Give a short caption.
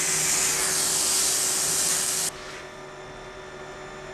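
MIG welding arc on aluminium, 1.2 mm ER5356 wire under pure argon at 200 A.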